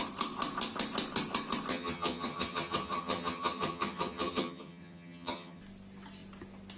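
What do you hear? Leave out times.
Wire whisk beating egg and chopped vegetables in a stainless steel tumbler, its wires clicking against the steel sides.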